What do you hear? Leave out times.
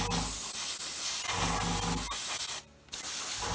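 Airbrush spraying gloss black acrylic base coat: a steady hiss of air and paint.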